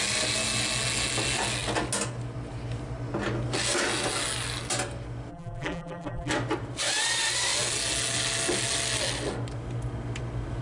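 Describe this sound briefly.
Clicks and clatter of tools and screws being handled.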